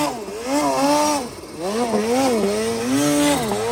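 Two-stroke mountain snowmobile engine revving hard, its pitch climbing and dropping several times as the rider works the throttle.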